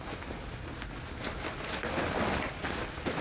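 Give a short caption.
Ripstop polyester jacket rustling as it is pulled out of its packed pocket and unfolded.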